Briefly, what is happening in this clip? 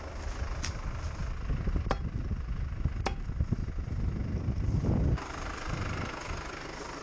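A Deutz-Fahr Agroplus 85 tractor's diesel engine runs steadily. Its pitch and loudness jump abruptly several times. Between these jumps there is a noisier stretch with a couple of sharp clicks.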